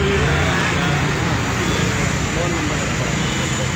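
Steady road-traffic rumble with indistinct voices in the background.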